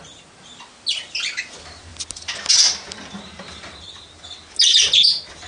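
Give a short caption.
Budgerigars fluttering in an aviary: short bursts of wing flapping, several times, with faint high chirping between them.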